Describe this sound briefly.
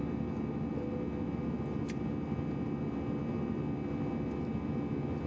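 Cabin noise of an Airbus A319-111 in the climb, heard from a seat over the wing: its CFM56-5B5 turbofan engines give a loud, steady rumble with constant humming tones.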